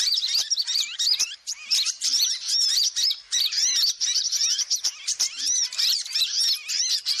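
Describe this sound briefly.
Bird-lure (pikat) recording of sunbirds calling: a loud, continuous chatter of rapid, high-pitched twittering notes, overlapping without pause.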